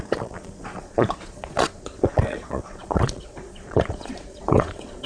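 Two people gulping oil straight from bottles: a string of short swallowing gulps, one or two a second, with quiet in between.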